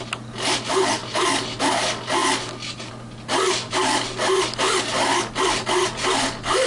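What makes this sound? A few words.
servo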